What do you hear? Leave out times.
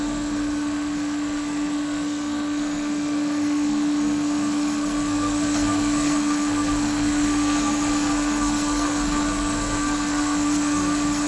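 Kasto KASTOTEC AC 3 automatic band saw for metal running: a steady machine hum with one strong, unchanging low tone.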